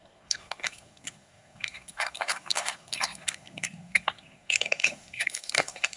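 A hamster crunching and nibbling dry treats: an irregular run of small crisp crunches and clicks, loudest near the end.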